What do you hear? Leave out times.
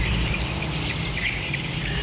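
Insects chirping steadily in dense weeds.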